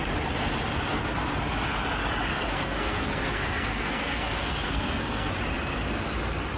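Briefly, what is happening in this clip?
Steady road-vehicle noise with a low rumble and no speech.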